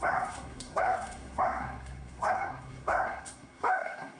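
A dog barking over and over in sharp, evenly spaced barks, about three every two seconds.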